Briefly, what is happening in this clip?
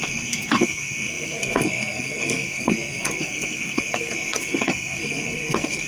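Kitchen knife slicing button mushrooms on a wooden cutting board.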